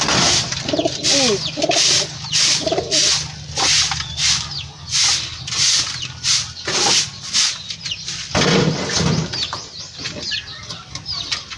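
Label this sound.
broom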